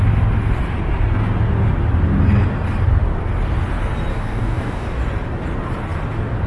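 Low rumble of a passing motor vehicle's engine, fading away, over steady city traffic noise.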